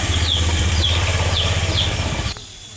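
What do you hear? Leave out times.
An engine running steadily with a bird chirping over it in short, falling, repeated calls.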